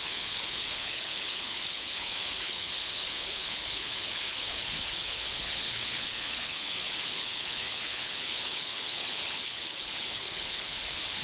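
Heavy rain pouring onto a paved street and pavement: a steady, dense hiss that holds at the same level throughout.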